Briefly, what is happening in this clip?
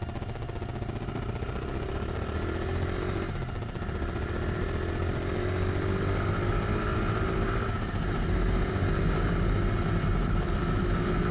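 Motorcycle engine running while riding.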